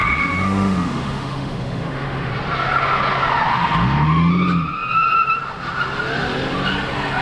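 Car tires squealing in long, wavering screeches as a car spins donuts. Its engine revs up and falls back twice.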